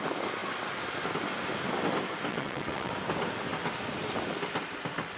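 Class 50 diesel locomotive's English Electric 16CSVT V16 engine running just after a cold start in freezing weather, a loud, steady rumble as it pours out heavy exhaust clag.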